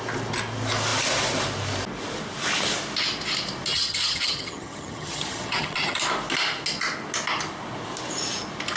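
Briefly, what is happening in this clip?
Steel open-end wrenches clinking and clicking on a motorcycle's drive-chain adjuster bolt and locknut as they are fitted on and turned. The sharp metallic clicks come in clusters.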